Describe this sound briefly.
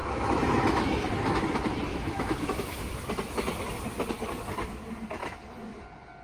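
Kintetsu electric commuter train passing close by, wheels clattering over the rail joints.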